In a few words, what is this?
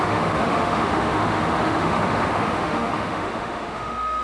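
truck engine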